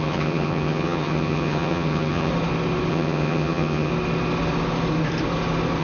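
Portable bandsaw sawmill running steadily, a constant low hum that holds its pitch.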